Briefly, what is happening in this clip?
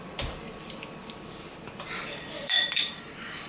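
Metal spoon clinking and scraping against a glass dish while marinade is spread over fish fillets: a few separate clinks.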